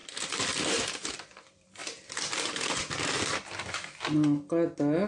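Plastic packaging crinkling and rustling in irregular bursts as a chorizo sausage is unwrapped, with a brief pause about a second in.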